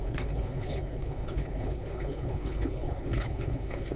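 A person biting into and chewing a sub sandwich close to the microphone: soft, scattered mouth clicks and smacks over a steady low hum.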